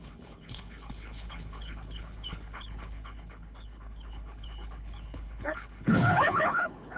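A dog panting in quick short breaths, then whining and yelping loudly from about six seconds in.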